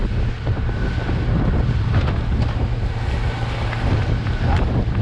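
Small passenger motorboat under way: a steady low engine drone under wind rushing over the microphone.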